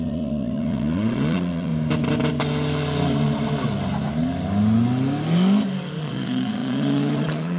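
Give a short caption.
Drag race car engines running hard, their pitch repeatedly climbing and dropping as they rev and shift, more than one engine at once.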